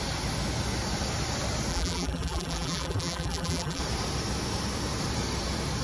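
Steady, loud rushing noise of machinery on an airport apron beside a parked airliner, with no distinct events.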